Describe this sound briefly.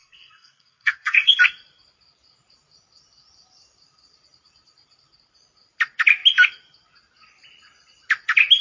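Stripe-throated bulbul singing.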